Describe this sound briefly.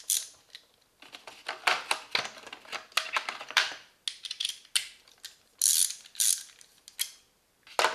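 Hand ratchet wrench from a cheap socket set clicking in about four runs of rapid clicks as it is turned back and forth, with a few single metal clicks between runs.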